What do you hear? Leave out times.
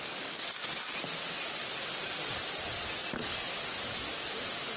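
Steady rush of running water.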